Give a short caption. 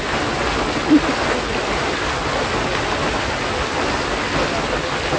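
Fountain jets in a pond sending up water that splashes back down, a steady rushing hiss of falling water.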